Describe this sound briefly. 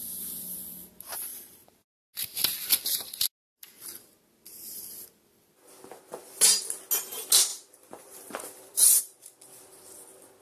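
Paper knife template being handled: rustling and rubbing against a surface under a hand, in short bursts broken by abrupt cuts.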